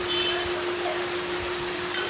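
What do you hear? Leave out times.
Metal tableware clinking as a meal is eaten by hand from steel plates.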